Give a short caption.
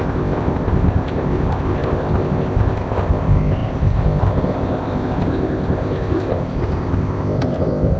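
Steady, loud road and wind noise of a moving car: tyres hissing on a wet road and wind buffeting the microphone.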